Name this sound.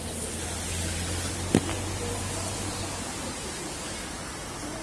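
rain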